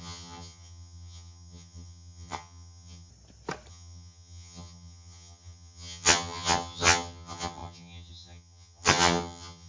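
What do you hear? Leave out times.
Split firewood logs being tossed and stacked, wood knocking on wood at irregular intervals.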